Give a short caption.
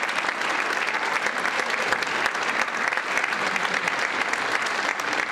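Audience applauding steadily.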